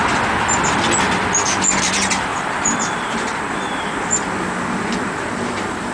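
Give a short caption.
Hummingbirds chipping around a nectar feeder.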